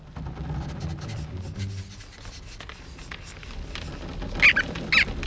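Two short high squeaks about half a second apart near the end, over a low steady rumble.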